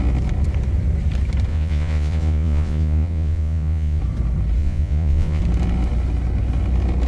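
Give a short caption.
Car cabin noise while driving on a mountain road: a steady low rumble of engine and tyres heard from inside the car.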